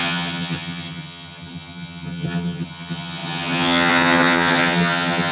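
Nissan Patrol SUV engine revving in two surges while driving off-road, with wind buffeting the microphone.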